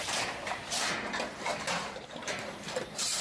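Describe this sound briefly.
Large bully pit bulls moving about and eating from stainless-steel food bowls: scattered clicks, taps and metallic clinks of the bowls.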